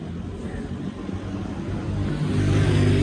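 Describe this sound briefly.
A passing motor vehicle.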